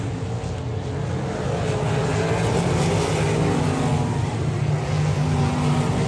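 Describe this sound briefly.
Winged sprint cars' V8 engines racing around a dirt oval, the engine note swelling and fading as the cars pass on the straights and back off into the turns.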